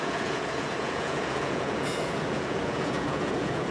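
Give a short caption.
Diesel locomotives of a CSX freight passing close by. Their wheels click over the rail joints, and the engine rumble grows steadily louder as the units draw level.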